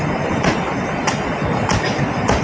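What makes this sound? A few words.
machete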